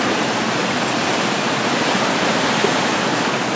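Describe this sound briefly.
Steady rushing of sea water washing on a rocky shore.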